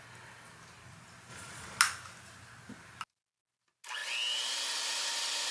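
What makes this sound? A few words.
hand mixer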